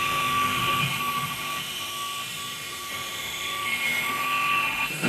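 Small electric motor driving plastic gears, a steady whir with a few fixed tones. A brief rustle near the end.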